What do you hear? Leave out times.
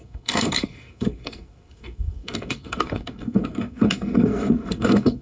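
Plastic clicks, taps and knocks of a DX Desire Driver toy belt being handled and turned over for its Revolve On rotation.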